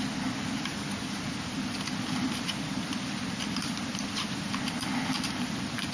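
A few light clicks and taps as a metal bearing-removal tool is turned by hand to unscrew the end of a gyroscope's frame, most of them in the second half, over a low steady hum.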